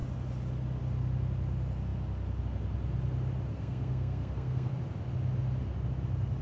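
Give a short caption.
A boat's engine running with a steady low drone.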